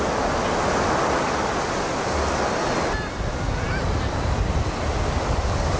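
Steady rushing noise of surf on a beach mixed with wind buffeting the microphone; about three seconds in the hiss thins and a low wind rumble grows stronger.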